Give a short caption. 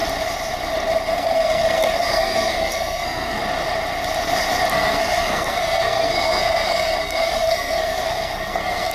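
Steady rushing drone on a skier's point-of-view camera during a downhill run: wind and skis sliding on snow, with a constant whine throughout.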